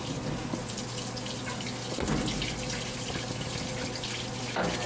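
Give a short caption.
Maytag top-load impeller washer filling: water splashing steadily into the tub over a faint low hum, with a few short sharp knocks.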